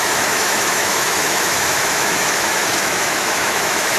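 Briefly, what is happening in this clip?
Steady rain falling on wet brick paving: an even, unbroken hiss of drops that keeps up throughout.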